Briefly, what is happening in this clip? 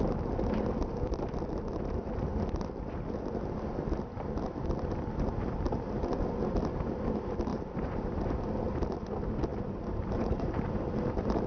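Wind buffeting the microphone of a bicycle-mounted action camera at racing speed, a steady heavy rumble, with tyre-on-road noise and scattered small rattles and clicks from the bike.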